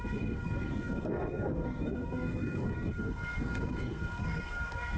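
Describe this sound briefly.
Diesel-hauled freight train approaching with a steady rumble and a thin high whine.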